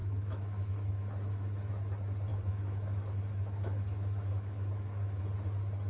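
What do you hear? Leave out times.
Samsung WW90J5456FW front-loading washing machine in its wash phase, the drum tumbling the wet, soapy load, with a steady low hum throughout.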